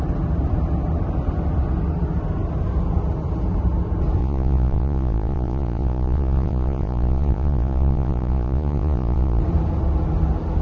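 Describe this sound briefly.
Jeep Gladiator driving on a trail: a steady low rumble of engine and road noise.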